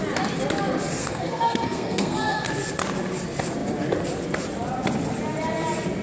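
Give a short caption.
Indistinct voices in a large, echoing gymnasium, with several short sharp slaps and knocks as two judoka grip and move on the mats.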